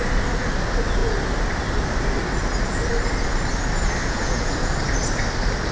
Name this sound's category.
Soundscapes > Nature